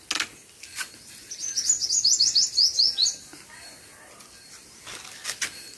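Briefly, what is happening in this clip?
A bird chirping.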